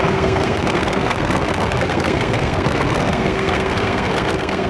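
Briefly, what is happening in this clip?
Mercury 200 outboard motor running at planing speed, a steady drone under heavy wind buffeting on the microphone and the rush of water from the wake.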